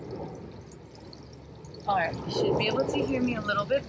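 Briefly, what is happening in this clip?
Airplane passing overhead, a steady drone that slowly fades away until it is gone.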